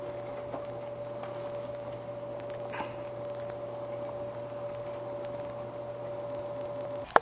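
A steady hum holding one pitch that stops suddenly about six and a half seconds in, followed by two sharp clicks.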